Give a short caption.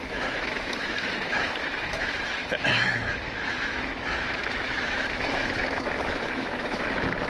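Steady wind noise on an action camera's microphone mixed with a mountain bike rolling fast over a rocky desert dirt trail.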